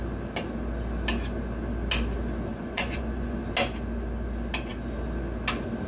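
Knife tapping against a metal pot as potatoes are cut into pieces in it: a sharp click about every second, eight in all.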